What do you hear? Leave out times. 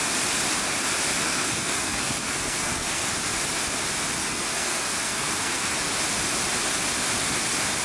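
Wide river waterfall pouring into its churning plunge pool: a loud, steady rush of falling water.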